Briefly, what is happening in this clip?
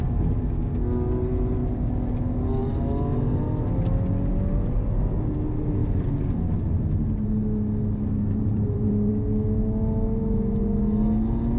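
Porsche 911 (997) flat-six engine heard from inside the cabin at track pace, its note holding high for long stretches, climbing under acceleration and dropping as the car slows for corners, over steady road rumble.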